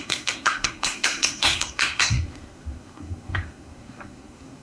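Open palms rapidly slapping bare cheeks, a person smacking his own face with both hands, about six smacks a second, stopping a little over two seconds in.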